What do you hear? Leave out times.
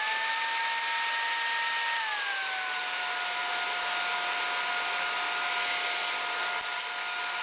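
Bosch Quattro Ion PHD5767 hair dryer running: its fan motor gives a steady whine over the hiss of blown air.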